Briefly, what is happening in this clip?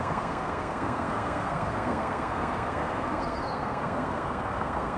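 Steady, continuous noise of highway traffic, passing cars blending into one hum.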